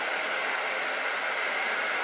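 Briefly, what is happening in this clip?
Two-post hydraulic vehicle lift lowering a pickup truck.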